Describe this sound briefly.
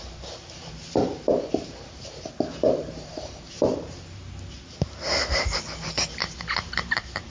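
A puppy playing with a rope toy on a wooden floor: several sharp knocks and thumps.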